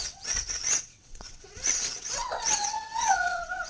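A few short noisy bursts, then about two seconds in a long wavering howl that is held for over a second and sags slightly in pitch near the end.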